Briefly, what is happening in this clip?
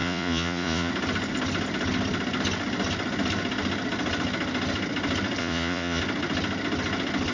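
Swaraj 963 FE tractor's diesel engine running steadily at idle, with an even, regular knock of its firing.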